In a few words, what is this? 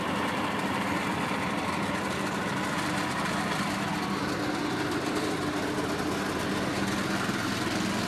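engine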